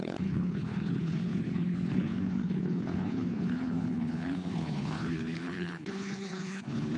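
Motocross dirt bike engines revving hard, the pitch rising and falling with the throttle through the gears, with a sharp, high rising rev about six seconds in.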